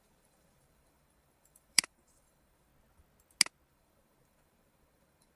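Computer mouse clicking twice, about a second and a half apart: two short, sharp clicks over a faint steady hiss.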